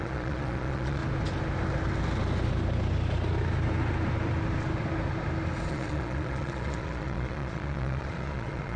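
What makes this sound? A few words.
vehicle engine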